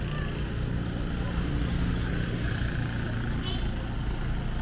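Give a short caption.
Roadside traffic: a minivan drives past close by.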